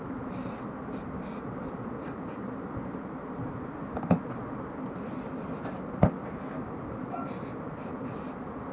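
Cloth rubbing and wiping over steel parts of a stripped-down TT pistol in short, irregular strokes, with two sharp knocks of metal parts set down on the table about three and a half and five and a half seconds in.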